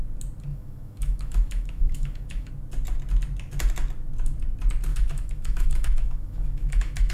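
Typing on a computer keyboard: irregular runs of quick keystrokes with short pauses between them, over a steady low hum.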